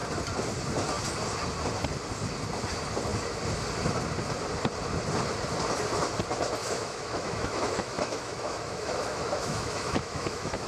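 Running noise of a train heard from a moving carriage: a steady rumble and rush with many fast wheel clicks over the rails. A line of open freight wagons passing close on the next track adds to the clatter.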